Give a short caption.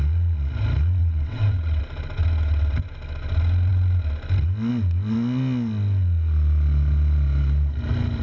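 2006 Yamaha YZ250F's single-cylinder four-stroke engine running under load, up close, its revs rising and falling with the throttle.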